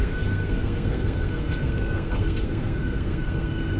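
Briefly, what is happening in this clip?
Steady cabin noise inside a Boeing 737-800: a constant low rumble with a thin, steady high whine over it. A few faint ticks and rustles come through.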